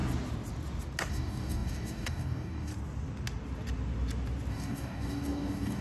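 A 4 mm hex wrench turning the carburetor mounting bolts on a chainsaw: a few sharp metal clicks, the loudest about half a second in, over a low steady hum.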